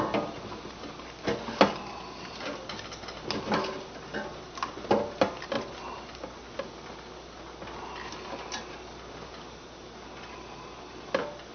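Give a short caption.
Irregular clicks and knocks of a metal fork against a wire roasting rack and speckled enamel roasting pan as a whole roast chicken is lifted and turned over.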